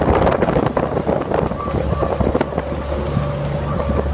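Vintage trolley car running fast on the rails with the cab window open: a steady low hum and whine under dense rattling and clatter, with wind rushing in.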